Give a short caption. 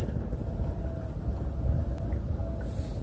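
Wind buffeting the microphone on a moving boat.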